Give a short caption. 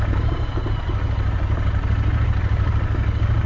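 Royal Enfield Interceptor 650's parallel-twin engine running steadily as the motorcycle rolls slowly along a dirt track, with scattered light clicks over it.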